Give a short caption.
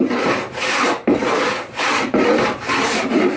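Hand sanding a pine tabletop with a sanding block.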